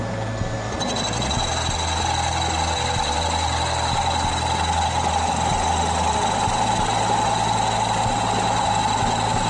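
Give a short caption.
Bench drill press running a flat-bladed cutter that bores a wide, shallow round recess into a wooden board.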